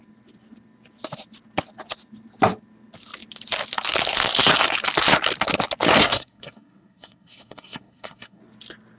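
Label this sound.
card pack wrapper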